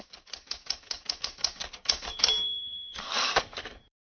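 Creality Ender 3D printer running a print, faint: rapid, even clicking from the moving print head and stepper motors, a brief high whine, then a short burst of noise before the sound cuts off.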